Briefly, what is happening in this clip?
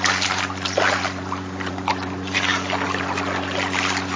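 Oars working in a small rowing dinghy's oarlocks.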